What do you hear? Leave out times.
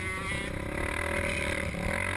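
Motocross bike engine revving up and down again and again as it accelerates and shifts around the track, heard from the bike itself. In a few stretches the sound turns choppy, with sharp dropouts and jolts.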